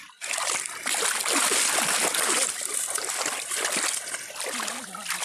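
Water splashing and sloshing as people wade through shallow river water while hauling a fishing net, busiest and loudest about two seconds in.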